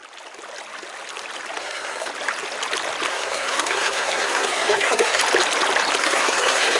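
Waterfall pouring over a rock ledge into a pool, a steady rush of running water that fades in from silence over the first few seconds.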